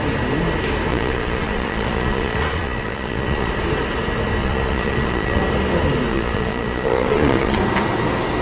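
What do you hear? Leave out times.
Metro station ambience: a steady low rumble and hum.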